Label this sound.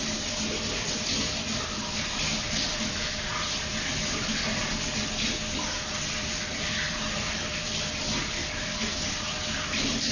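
water tap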